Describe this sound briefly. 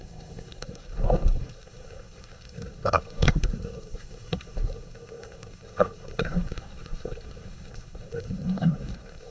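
Underwater sound picked up through a camera housing while spearfishing: a muffled wash of water movement with scattered sharp clicks and knocks.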